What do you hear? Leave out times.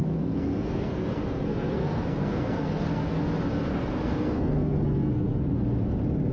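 358 cubic-inch small-block V8 of a dirt modified race car under racing load, heard from inside the open cockpit. It runs loud throughout, its pitch rising and falling again and again as the throttle is opened and lifted lap after lap.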